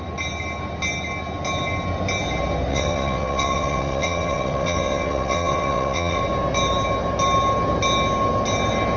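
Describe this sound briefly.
Diesel switcher locomotive running by at low speed.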